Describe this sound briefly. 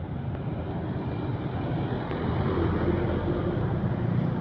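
Busy street traffic: diesel trucks and motorcycles passing close, with engine and tyre noise.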